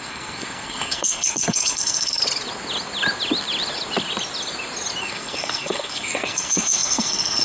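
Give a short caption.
Stripe-crowned spinetail singing.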